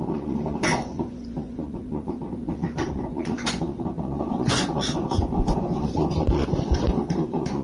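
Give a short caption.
A plastic spoon clicking and tapping against a plastic yogurt cup and a high-chair tray: many short, sharp taps scattered throughout.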